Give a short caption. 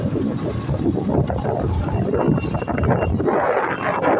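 Motorcycle riding along a road.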